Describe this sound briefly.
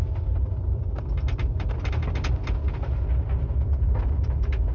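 A ship's engines giving a steady low rumble, with frequent light clicks and creaks of fittings over it.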